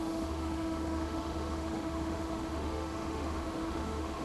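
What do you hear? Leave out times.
Steady mechanical drone of an electric ventilation blower and site machinery, with a constant low hum and a steady mid-pitched tone that do not change when the welding stops.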